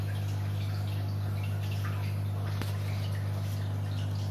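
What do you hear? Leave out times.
Aquarium filter running: a steady low hum with water trickling and dripping into the tank as a patter of small irregular drips.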